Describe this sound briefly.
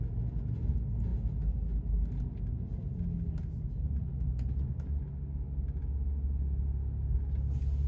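Bus engine rumbling from inside the passenger cabin. It runs steadily at idle while the bus waits at a junction.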